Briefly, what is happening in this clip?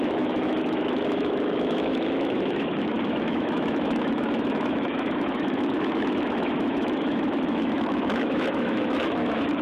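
A long line of cruiser and touring motorcycles riding past one after another, their engines making a loud, steady mix whose pitch slowly rises and falls as each bike goes by.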